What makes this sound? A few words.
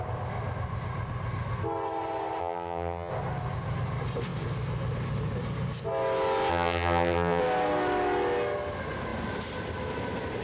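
freight train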